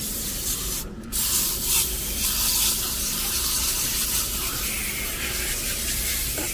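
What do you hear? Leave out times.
Supco Portablaster electric coil-cleaning sprayer pumping water out through its wand onto a dirty evaporator coil: a steady hiss of spray.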